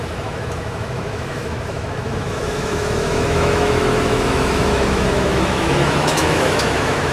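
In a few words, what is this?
street ambience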